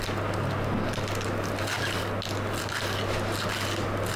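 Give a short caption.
Kitchen knife chopping spinach on a glass chopping board.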